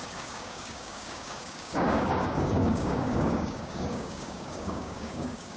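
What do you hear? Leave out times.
Thunderstorm: rain falling steadily.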